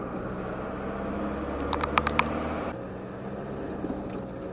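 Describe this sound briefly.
Truck engine running with road noise, heard inside the cab, its low drone shifting in pitch as it drives.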